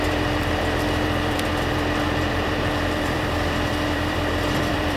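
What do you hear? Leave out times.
Steady drone of running engines with a constant hum and whine, heard from inside a car.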